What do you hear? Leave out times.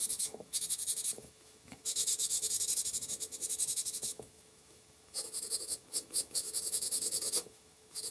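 Graphite pencil shading on sketchbook paper with the side of the lead.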